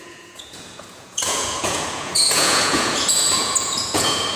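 Badminton doubles rally: racket strikes on the shuttlecock and sneakers squeaking on the court floor. The play gets louder suddenly about one and a half seconds in.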